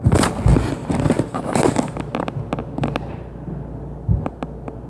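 Knocks, bangs and thuds from the upstairs apartment, heard through the ceiling: a burst of sharp knocks in the first three seconds, then one dull thump and a few lighter clicks near the end.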